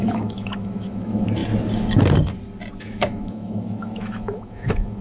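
Gloved hands handling fishing line and tackle: scattered small clicks and rustles, with one louder rustling crunch about two seconds in.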